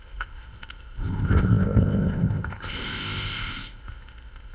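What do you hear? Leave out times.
Scuba regulator breathing heard underwater.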